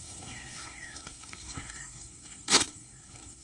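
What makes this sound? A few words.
outdoor ambience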